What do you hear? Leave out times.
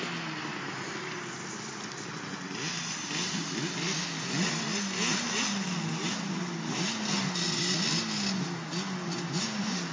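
Several distant two-stroke quad engines, Yamaha Banshees, revving up and down over one another, pitch repeatedly climbing and dropping.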